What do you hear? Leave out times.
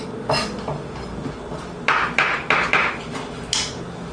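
Chef's knife slicing red bell pepper into thin strips on a wooden cutting board: irregular sharp knocks of the blade striking the board.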